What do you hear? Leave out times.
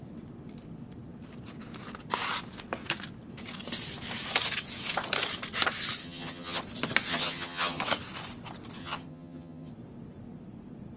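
Paper rustling and crinkling in irregular bursts.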